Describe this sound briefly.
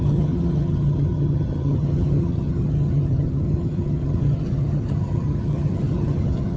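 Turboprop engines and propellers droning steadily, heard inside the aircraft cabin: a deep hum with a thin steady tone above it.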